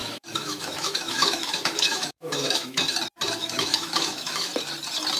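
A utensil stirring a beaten-egg mixture in a bowl, with quiet scraping and light clinking against the bowl, broken by a few brief pauses.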